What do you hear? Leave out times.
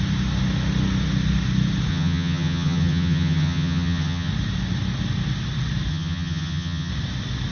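Steady low hum of an engine running, with a constant high hiss above it and no sudden sounds.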